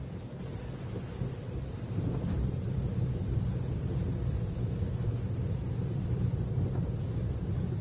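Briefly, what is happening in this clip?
Low steady rumble of a car driving through heavy rain on a wet road, heard from inside the cabin with rain on the windscreen.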